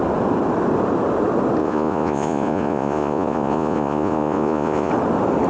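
Steady rush of a river's current over shallow rocky riffles, with a single sharp click near the end.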